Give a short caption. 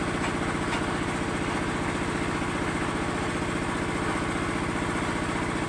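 Small engine driving concrete-block (batako) making machinery, running steadily.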